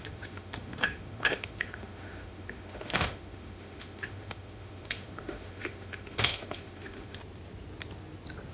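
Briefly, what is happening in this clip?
Close-up eating sounds of oysters taken from the half shell and chewed, between irregular sharp clicks of oyster shells knocking on a plate, some in quick little clusters.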